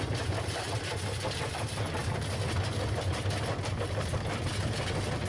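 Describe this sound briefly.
LG front-loading washing machine on a high-speed spin, the drum running with a loud, steady rumble and knocking while the cabinet rocks and shifts on the ground under an unbalanced load.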